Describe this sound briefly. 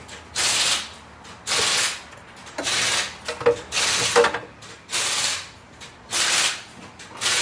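Hand work on a car's front end.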